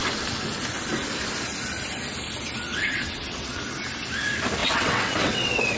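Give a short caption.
Outdoor ambience: a few short bird chirps over a steady background hiss.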